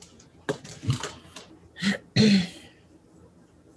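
A woman clears her throat about a second in, then starts speaking.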